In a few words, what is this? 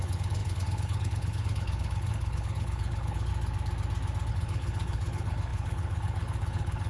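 motorcycle engine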